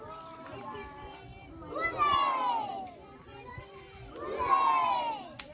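A crowd of young children shouting together twice, each loud group shout falling in pitch, with quieter voices in between.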